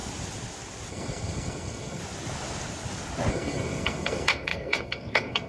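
Steady outdoor noise, like wind on the microphone, then hands patting tortilla dough: a quick run of about seven sharp slaps near the end.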